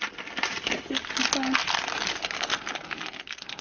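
Crinkly foil blind bag being handled and torn open by hand, a dense run of irregular crackles and rustles.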